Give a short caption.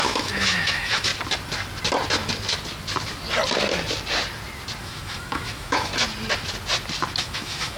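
A tennis rally.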